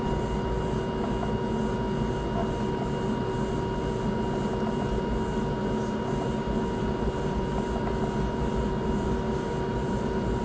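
Valleylab Force FX electrosurgical generator keyed in coag mode into a test load: a steady activation tone held throughout, with a faint pulsing hiss in the highs.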